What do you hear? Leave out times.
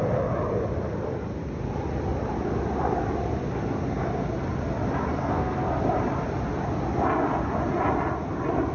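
Propeller aircraft engines running with a steady low rumble: a vintage DC-3-type transport's twin radial engines turning its propellers as it taxis.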